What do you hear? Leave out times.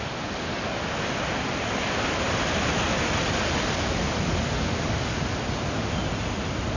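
Heavy storm surf breaking and churning over rocks: a continuous wash of waves and whitewater, with wind buffeting the microphone.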